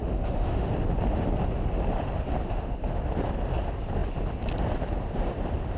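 Heavy wind buffeting the microphone over a boat running under way through rough, choppy seas, a steady loud rushing noise mostly in the low range.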